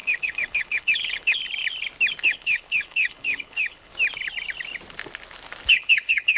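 A small bird cheeping rapidly: short, falling chirps, several a second, with a brief pause a little past the middle.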